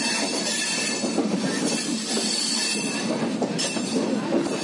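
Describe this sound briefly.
Express passenger train's wheels running on the rails, heard from the open doorway of the moving coach, with a high wheel squeal that comes and goes over a steady rumble.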